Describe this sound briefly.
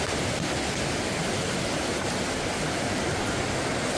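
Steady outdoor background hiss with a few faint clicks.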